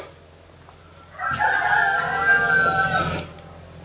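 A rooster crowing once, a single call of about two seconds starting about one and a half seconds in.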